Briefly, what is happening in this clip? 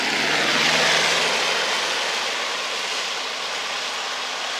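A motor vehicle passing on a wet road.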